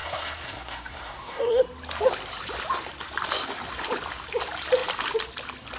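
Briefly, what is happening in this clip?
Water splashing and trickling.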